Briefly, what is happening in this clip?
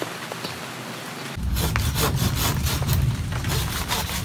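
Mulberry branches and leaves rustling and scraping as a branch is cut with a hand blade, a busy run of quick irregular strokes.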